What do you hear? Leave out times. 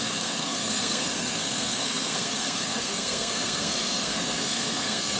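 Standing GWR Saint-class 4-6-0 steam locomotive No. 2999 giving a steady hiss of escaping steam, with no exhaust beats.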